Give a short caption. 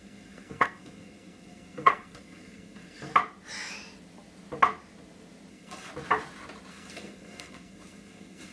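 Wooden rocking horse knocking sharply as it rocks on a tiled floor.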